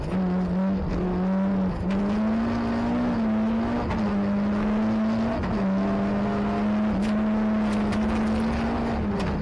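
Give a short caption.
Rally car's engine running hard at high revs, heard from inside the cabin: a loud, steady engine note that dips and climbs again several times as the car shifts gear and slows for bends, with gravel clicking and rattling against the car's underside.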